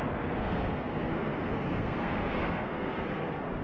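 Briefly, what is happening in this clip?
Whitewater of the Ötztaler Ache rushing steadily and loudly around a kayak.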